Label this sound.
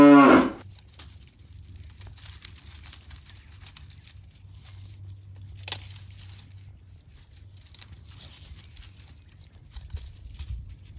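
cow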